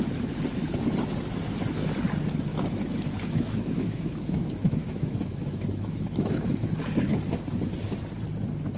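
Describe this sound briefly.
Outboard motor of a Zodiac inflatable boat running steadily as it pushes through brash ice, with wind buffeting the microphone and water rushing past.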